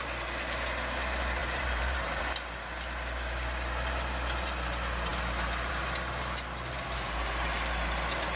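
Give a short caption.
Farm tractor's diesel engine running steadily under load as it pulls a disc harrow through the field.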